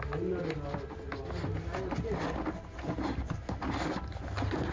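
Jack Russell terrier rummaging in an open cardboard delivery box: scattered light rustles, scratches and taps of the packages and cardboard as it noses the items, with a louder knock right at the end.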